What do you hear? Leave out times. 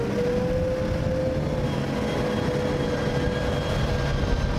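Large tractor and forage harvester engines running.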